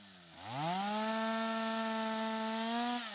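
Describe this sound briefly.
Stihl MS 250 two-stroke chainsaw cutting into a sengon trunk at full throttle.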